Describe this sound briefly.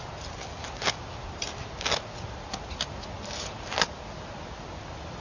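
Metal hand trowel digging into soil full of stones and rubble, its blade scraping and clinking against the grit in a run of short scrapes and sharp clicks.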